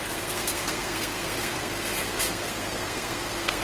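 A marker pen writing on a sheet of paper: faint, short, irregular strokes as words are written out.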